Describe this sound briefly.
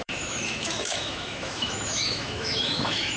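Small birds chirping repeatedly in the background.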